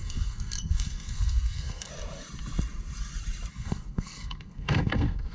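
Fishing reel being cranked with a fine, rapid ratcheting tick as a hooked pike is reeled in. A brief louder noise comes about four and a half seconds in.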